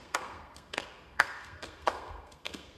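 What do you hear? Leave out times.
Dancers' body percussion: a rhythmic pattern of hand claps and taps with occasional light thuds, played without accompaniment.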